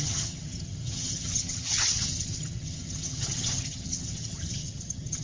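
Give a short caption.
Water sloshing and splashing in the shallows, with a string of sharper splashes.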